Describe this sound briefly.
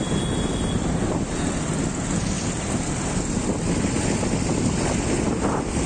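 Steady wind noise on the microphone over the engine and road noise of a moving motorbike in city traffic.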